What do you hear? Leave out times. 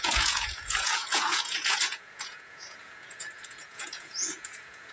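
Scissors cutting through a plastic courier mailer.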